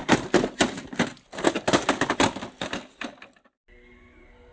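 A 1/18-scale Chevrolet K10 RC crawler tumbling down a rock face, its hard plastic body and chassis clattering against the stone in a rapid run of knocks in two bursts. After a short break near the end, the faint steady whine of its electric motor as it drives.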